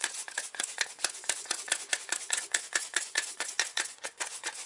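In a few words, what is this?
spray bottle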